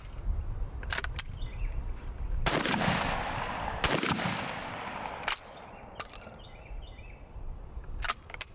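Two 12-gauge shotgun shots from a Darne-type sliding-breech side-by-side, about a second and a half apart, each with a long echoing tail. Sharp metallic clicks of the gun's action come before the shots and again after them, as the sliding breech is worked open.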